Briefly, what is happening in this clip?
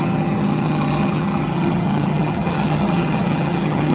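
Motorcycle engine running at a steady pitch while riding, heard from the pillion seat.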